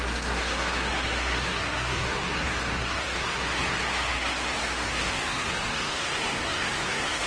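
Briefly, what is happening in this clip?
Steady rain falling.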